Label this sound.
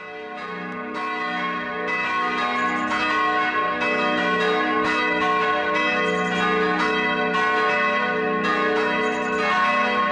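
church bell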